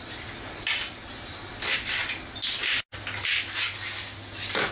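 Kitchen knife cutting through green bell peppers held in the hand, with crisp cutting strokes about once a second as pieces drop into a plastic blender jar, over a steady low hum.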